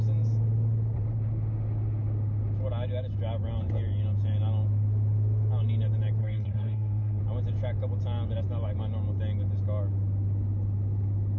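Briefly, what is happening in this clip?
Steady low drone of a car cruising, heard from inside the cabin, with no change in pitch.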